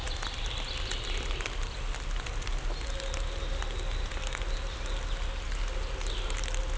Morasko nature reserve, meadow with a fallen tree - wide ambience
(bianaural) recorded on a wide meadow. lots of place for sound to breathe and reverberate off the trees. construction sounds and barking coming from a nearby village.